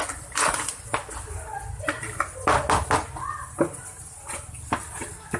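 A spatula scraping and stirring crumbly groundbait in a plastic basin, with sharp knocks of the spatula and a second plastic bucket against the basin; a quick run of loud knocks comes about three seconds in.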